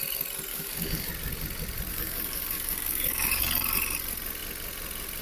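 Vauxhall Astra 1.4 turbo engine idling with the bonnet open, heard faintly, with a low rumble that strengthens about a second in. The engine is misfiring (code P0300) and pushing out a mixture of coolant and oil fumes.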